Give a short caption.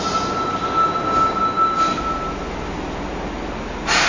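Fukuoka City Subway 1000 series train standing at the platform before departure.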